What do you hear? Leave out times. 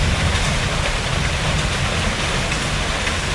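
Steady rain falling in a thunderstorm, an even hiss of drops with a low rumble underneath.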